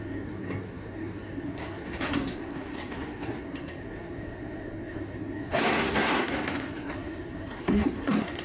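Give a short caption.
Clothes being stuffed by hand into the drum of a front-loading washing machine.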